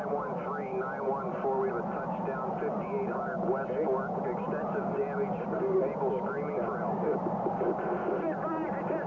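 Several indistinct voices talking over one another without pause: layered two-way police and emergency radio traffic.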